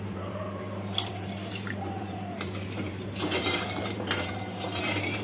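A spatula stirring sugar and water in a steel wok, scraping and clattering against the metal, starting about three and a half seconds in; the sugar is being dissolved for syrup. Before that, only a couple of faint clicks.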